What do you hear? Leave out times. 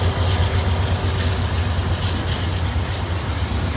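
Union Pacific diesel freight locomotives passing and pulling away.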